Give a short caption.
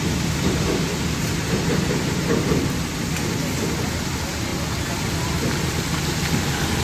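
Steady rushing noise of wind buffeting the microphone on a moving motorcycle, over the low, even hum of its engine.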